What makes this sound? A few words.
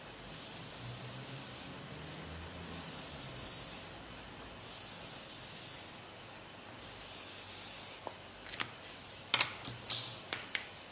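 marker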